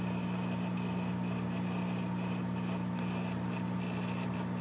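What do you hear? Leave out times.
Steady electrical hum of running aquarium equipment, with faint bubbling from air bubbles rising in the tank.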